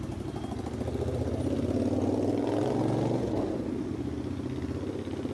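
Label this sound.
vehicle engine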